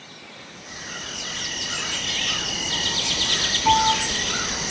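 Outdoor ambience of birds chirping and calling over a steady insect drone, fading in over the first second. A short whistled note sounds about four seconds in.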